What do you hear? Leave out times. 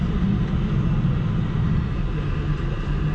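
Car engine and tyre noise heard from inside the cabin while driving along at a steady low speed: a continuous low rumble.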